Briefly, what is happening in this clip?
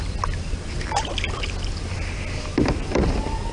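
Paddle being handled on a plastic sit-on-top kayak: several sharp knocks against the hull.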